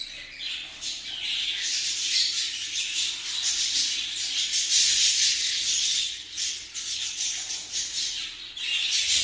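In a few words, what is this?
budgerigar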